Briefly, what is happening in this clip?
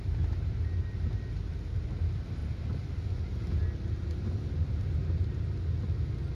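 Steady low rumble of a vehicle's engine and tyres on a wet road, heard from inside the cabin while driving.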